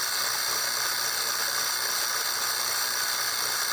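Small electric food processor running steadily, its blade churning a loose, oily mixture of herbs and olive oil.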